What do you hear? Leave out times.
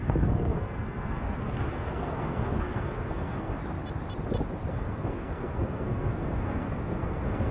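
Steady wind noise rushing and buffeting over the microphone of a camera carried by a paraglider pilot in flight.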